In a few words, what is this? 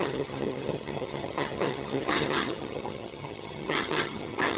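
freight train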